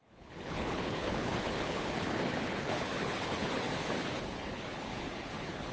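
Hukou Waterfall on the Yellow River, its rim hung with ice, with water pouring into the gorge as a steady, dense rush. The sound fades in over the first second and drops a little and dulls about four and a half seconds in.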